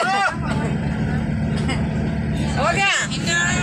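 Passenger van engine and road noise heard from inside the cabin while driving: a steady low hum, with brief voices near the start and about three seconds in.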